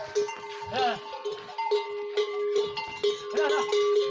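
Metal neck bell on a camel clanking over and over, its ring carrying on steadily as the camels drink. A couple of short, arching calls from the camels break in, about a second in and again near the end.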